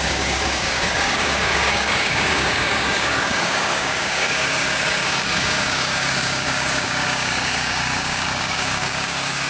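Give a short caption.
Go-kart's Tecumseh small engine running while the kart drives along, heard close from on board, on a newly fitted replacement carburetor.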